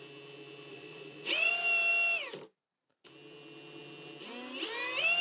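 Ryobi HP RIWH18X brushless impact wrench running free on speed setting one, its motor whine rising and falling with the trigger. It runs steadily, steps up to a higher speed, and winds down just before halfway. It then starts again and climbs to a higher speed in several stages near the end.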